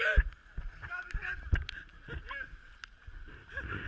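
Paddles dipping and splashing in slow river water, with a few sharp knocks of paddle shafts against an inflatable raft, as a rafting crew paddles on calm water. Laughter and bits of voices come in and out.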